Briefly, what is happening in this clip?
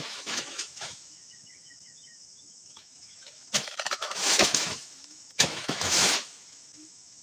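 Irregular sharp chopping strokes and leafy rustles as a dodos, a chisel blade on a pole, is driven into oil palm frond bases and the cut fronds fall and drag through the leaves.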